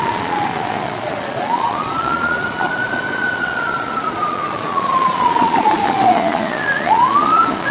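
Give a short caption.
Fire-rescue apparatus siren: one slow wail that falls, rises.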